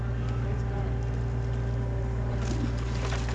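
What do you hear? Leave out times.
Mini excavator's diesel engine running steadily as its bucket digs in wet clay, with a few scrapes and knocks of the bucket against soil and stone.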